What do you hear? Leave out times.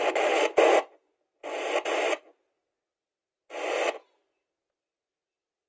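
FM radio static hissing from a portable multiband radio as its tuning knob is turned, in three bursts.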